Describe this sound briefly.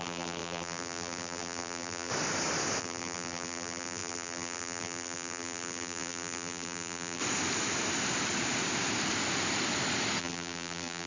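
Loud, steady rush of water pouring out of a rock tunnel outlet and churning white into a reservoir.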